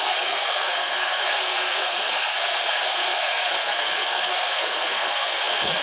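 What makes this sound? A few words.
heat gun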